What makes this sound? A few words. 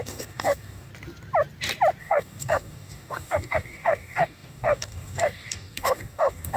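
grey francolin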